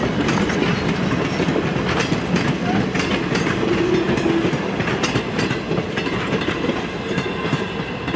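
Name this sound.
steam train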